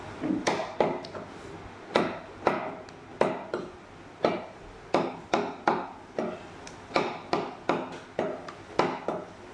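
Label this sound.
cleaver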